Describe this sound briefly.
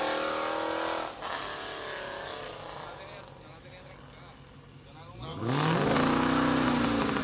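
Dodge Challengers launching hard one after another. The engine pitch climbs and falls back at each gear change, several times in quick succession, with a hiss of spinning tires at each launch.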